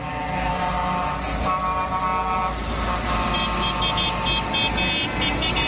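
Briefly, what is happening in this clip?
Trucks' air horns honking in repeated blasts over the low rumble of passing diesel trucks.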